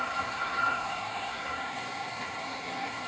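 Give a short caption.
Electric bar and pipe threading machine running, cutting a thread on a steel rod through its die head; the motor and gear drive give a steady, even whine.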